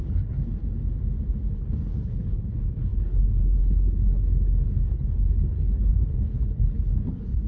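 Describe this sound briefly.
Steady low rumble of a car driving.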